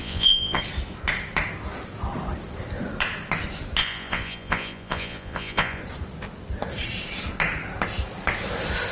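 Chalk writing on a blackboard: irregular sharp taps of the chalk against the board with short scratchy strokes between them, a longer scraping stroke about seven seconds in.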